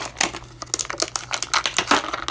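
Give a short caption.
Clear plastic blister tray crinkling and crackling as hands flex it and pull an action figure out.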